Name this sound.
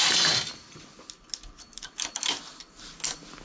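knitting machine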